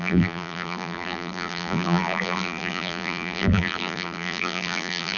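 Canoe paddling on calm water: soft splashes and water dripping from the paddle strokes. A single dull thump a little over halfway through is the loudest sound.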